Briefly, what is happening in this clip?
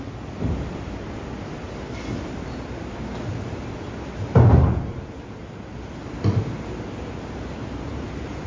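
Steady low background rumble of a large hall, broken by a few dull thumps.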